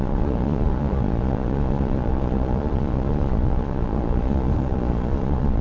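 Steady road noise inside a moving car's cabin: a low, even rumble of tyres and engine while driving along a highway.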